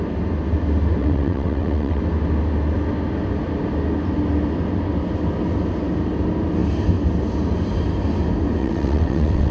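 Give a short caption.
Alstom Citadis light-rail train running at speed through a tunnel, heard from inside the car: a steady loud rumble with a strong low hum and faint whining tones above it.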